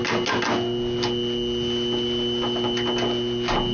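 Steady electrical buzz in a hydraulic elevator cab, a low hum with a thin high tone above it. A quick run of sharp clicks comes in the first second and one more click near the end.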